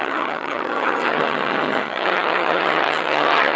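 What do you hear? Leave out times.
U.S. Navy Blue Angels F/A-18 Hornet jets flying past.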